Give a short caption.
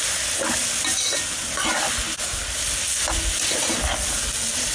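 Veggie chunks sizzling in an aluminium pot while a metal spoon stirs and scrapes them, with repeated short clicks and scrapes.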